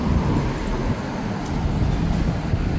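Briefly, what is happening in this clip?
Steady road traffic rumble of passing vehicles.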